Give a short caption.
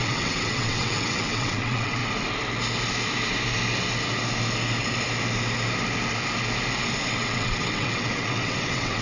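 Steady hum and hiss of running machinery, with a constant low drone underneath and no change throughout.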